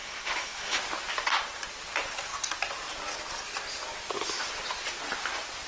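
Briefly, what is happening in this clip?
Handling noise from a camera being picked up and moved: scattered light clicks and knocks.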